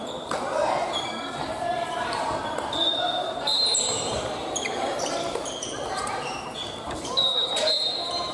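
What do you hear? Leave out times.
Family badminton play in a large, echoing gym hall: short high squeaks of sneakers on the wooden floor, sharp taps of rackets hitting shuttlecocks, and a background hum of many players' voices.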